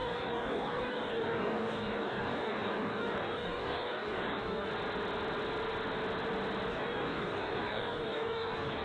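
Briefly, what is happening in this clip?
FPV drone's motors and propellers whining steadily, the pitch wavering slightly with throttle, over a constant rush of air noise on the onboard microphone.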